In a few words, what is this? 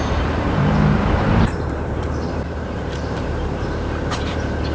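vehicle, bird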